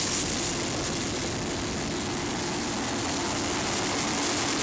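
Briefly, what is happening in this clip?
Freight train of double-stack container cars rolling past, a loud, steady rumble and rush of steel wheels on rail.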